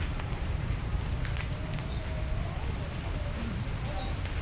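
Open fire of dry twigs and straw burning, a steady crackling hiss with a few sharper pops. Two short high chirps stand out, about two seconds in and near the end.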